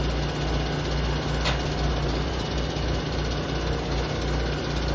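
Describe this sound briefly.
Engine of a hydraulic log splitter running steadily, with a few sharp cracks as rounds of wood split on the wedge.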